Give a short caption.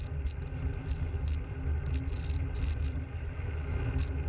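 Steady low rumble of wind and road noise on a bicycle-mounted GoPro Hero's microphone while riding, with cars passing close alongside and scattered small clicks.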